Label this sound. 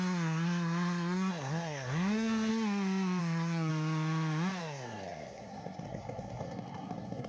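chainsaw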